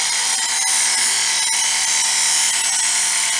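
Work Sharp belt knife sharpener running at speed, its narrow abrasive belt grinding the edge of a steel kitchen knife and throwing sparks: a loud, steady, high-pitched grinding hiss over the motor's whine.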